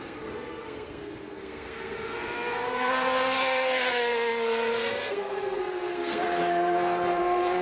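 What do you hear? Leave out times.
Racing motorcycle engines revving hard on track, pitch climbing through each gear and dropping back at shifts and on braking into corners, rising and falling in loudness as the bikes pass.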